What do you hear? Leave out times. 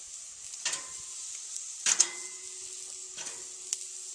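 Meat sizzling on a grill grate, with metal tongs clicking and scraping on the grate as the pieces are lifted off.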